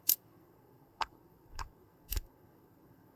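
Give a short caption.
Scattered sharp clicks and taps of small objects being handled.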